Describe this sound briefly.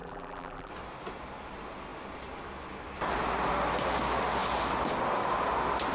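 Metal baking trays knocking and scraping as they are slid onto the steel shelf of a commercial deck oven, a few sharp knocks over a steady background hum.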